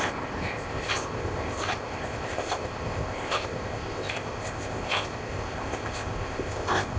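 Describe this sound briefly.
A small hand shovel digging and scraping into crusty snow.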